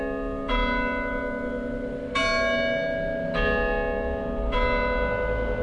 hupperdange, church, bells
The church bells of Hupperdange. First the 12:00 o'clock hour bell.
Recorded on a windy summer day in the church garden. At the end a car passing by on the nearby road.
Hupperdange, Kirche, Glocken
Die Kirchenglocken von Hupperdange. Zunächst die 12-Uhr-Glocke. Aufgenommen an einem windigen Sommertag im Kirchengarten. Am Ende fährt ein Auto auf der nahen Straße vorbei.
Hupperdange, église, cloches
Les cloches de l’église d’Hupperdange. Tout d’abord le carillon de 12h00. Enregistré pendant un jour d’été venteux dans le jardin de l’église. A la fin, une voiture qui passe sur une route proche.